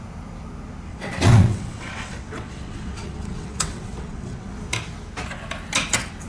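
Knocks and clicks of small objects being handled and set down on a hard surface: one heavier thump about a second in, then several lighter clicks, two close together about five and a half seconds in.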